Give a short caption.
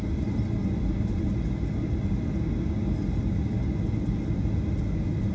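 Cabin noise aboard a Boeing 737-800: the steady rumble of its CFM56-7B engines with a thin steady whine above it.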